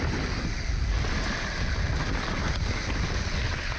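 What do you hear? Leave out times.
Wind buffeting the camera microphone, with low rumble from a mountain bike riding down a dirt trail.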